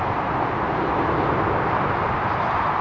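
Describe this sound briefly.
Airbus A380-861's four Engine Alliance GP7270 turbofans at climb thrust just after takeoff: a steady, even jet roar with no distinct whine.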